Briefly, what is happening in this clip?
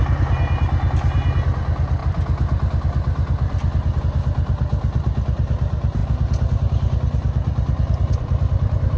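Công nông farm truck's diesel engine chugging steadily under load with a fast, even pulse, as it hauls a heaped bed of soil over a rough field track.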